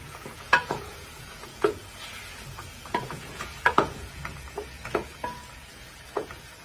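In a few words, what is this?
stirring spoon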